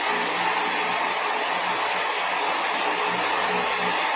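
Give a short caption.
Electric fan running with a steady hum.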